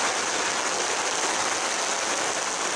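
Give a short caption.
Strings of firecrackers going off in a dense, continuous crackle, loud and unbroken.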